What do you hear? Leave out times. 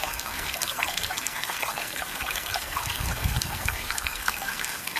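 A steady hiss like trickling water.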